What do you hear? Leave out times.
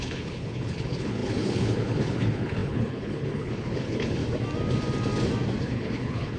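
Coin-operated kiddie ride train running round its small track: a steady low rumble of the motor and wheels, with scattered clicks from the wheels on the rails.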